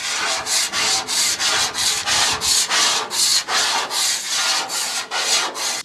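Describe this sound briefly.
Hand-cleaning a Weber Slate griddle's flat cooktop. A steady hiss comes first.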